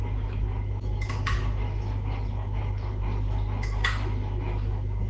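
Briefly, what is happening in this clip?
Metal fork and spoon clinking against a ceramic dish while noodles are lifted, two sharp clinks.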